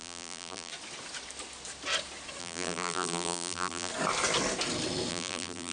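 Raccoons growling at each other while feeding, louder from about two and a half seconds in, after a sharp knock or two.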